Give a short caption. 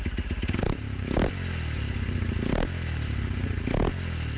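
Kymco Quannon 125's single-cylinder four-stroke engine running through a Thunder Exclusive aftermarket silencer, revved again and again: the pitch climbs, holds with small dips and drops back to idle several times.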